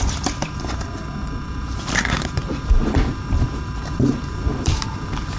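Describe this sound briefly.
A few light clicks and taps of cards and packs being handled.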